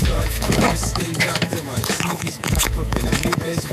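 An iPhone being picked up and handled after falling onto a table: a few light clicks and knocks, most of them about one and a half to three seconds in.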